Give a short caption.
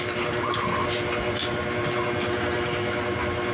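Eating with bare hands: chewing, lip smacks and fingers picking rice and potatoes off a banana leaf, heard as scattered sharp clicks. Under them runs a steady mechanical hum with several held tones.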